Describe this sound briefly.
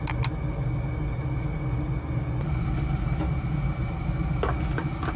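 Steady low hum of a stovetop in use while a pot of miso soup and salmon fillets cook, with a faint high whine.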